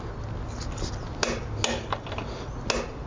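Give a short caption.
Torque wrench ratcheting with quick metallic clicks as a nut at a motorcycle's rear wheel is tightened down to torque.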